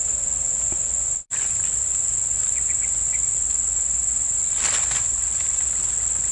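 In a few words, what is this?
insect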